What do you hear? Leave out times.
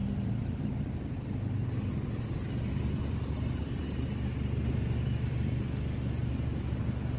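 Road traffic passing close: engines of motorbikes, minivans and taxis running on the street.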